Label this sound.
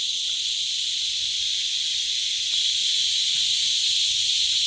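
insects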